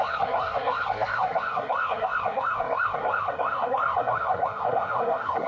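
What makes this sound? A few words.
siren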